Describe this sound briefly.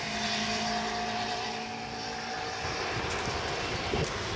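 Road traffic: a motor vehicle's engine running steadily with tyre noise as traffic passes on the street.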